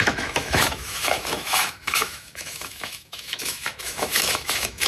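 Paper banknotes rustling and crinkling as they are pulled out of a clear plastic binder pocket and fanned in the hands: faint, irregular rustles and soft ticks.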